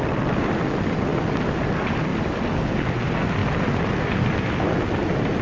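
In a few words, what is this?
noise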